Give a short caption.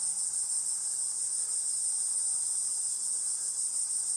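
Steady, high-pitched chorus of insects, one shrill buzz that runs on without a break or change in level.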